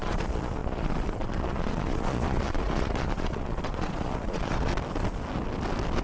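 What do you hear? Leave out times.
Strong gusting wind buffeting the microphone, mixed with water rushing and splashing along the hull of an Elliott sportsboat sailing hard upwind.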